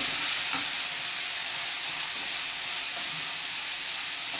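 Food sizzling in a frying pan over a gas burner as it is stirred with a wooden spoon, with a few light knocks of the spoon about half a second in.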